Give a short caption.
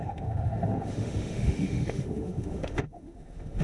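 Scuba diver breathing through a regulator underwater.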